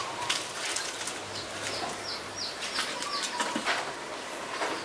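Small birds chirping, with a quick run of four short falling chirps a little after two seconds, over scattered soft clicks and knocks.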